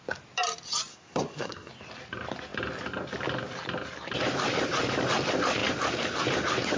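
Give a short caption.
Wooden spatula stirring thick, sticky amla-and-jaggery lehyam in a brass pot.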